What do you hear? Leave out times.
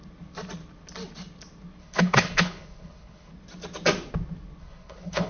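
Cordless drill driving screws through a masonite sheet into the stage's plywood sub-floor.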